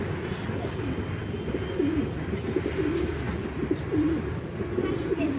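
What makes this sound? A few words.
pigeon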